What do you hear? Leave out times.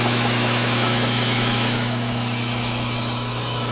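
Belt grinder running with a small contact wheel, its motor giving a steady hum under the hiss of a 400-grit belt sanding the edge of a knife handle.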